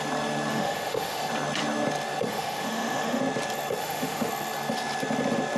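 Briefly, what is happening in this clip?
Mortising machine running as its bit cuts a long slot in a wooden beam.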